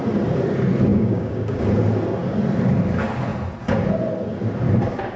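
Skateboard wheels rolling on a smooth concrete bowl, a steady low rumble, with two sharp clacks from the board near the end.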